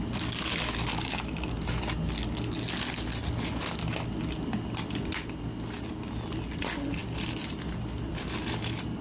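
Thin plastic toy packet crinkling as it is handled and pulled at by a child trying to open it, with scattered sharp crackles, the sharpest about five seconds in.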